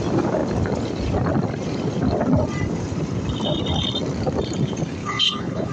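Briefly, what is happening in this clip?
Wind rushing over a helmet-mounted microphone with road noise from a moving motorbike in light traffic.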